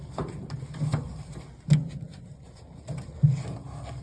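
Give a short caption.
Knocks and rubbing from a drive belt being worked onto the motor pulley of a Speed Queen top-load washer by hand.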